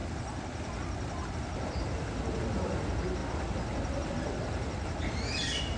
Soundscapes > Nature
Soundscape of Zoo for Game Tools UC
This soundscape features noises of squawking birds, a zoo train moving through the zoo, flamigos chirping and fighting, water features, and bugs chirping. These noises were all recorded by me using Voice Record Pro on my phone and are a compilation of sounds I heard around the zoo.
Train, Nature, Birds